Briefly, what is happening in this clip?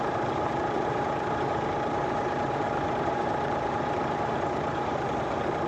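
Heavy diesel engine idling steadily, with a constant high whine over the engine noise.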